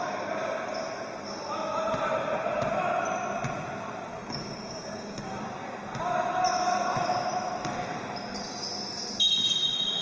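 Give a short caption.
Basketball game on a hardwood court in an echoing gym: the ball bounces as it is dribbled, and players' voices call out.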